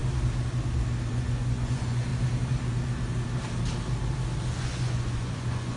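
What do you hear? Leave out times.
A steady low machine hum.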